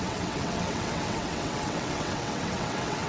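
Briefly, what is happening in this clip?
Steady cabin noise of an Orion V transit bus cruising on a wet highway: a constant hiss of tyres on rain-soaked pavement over the drivetrain's drone, with a faint steady whine.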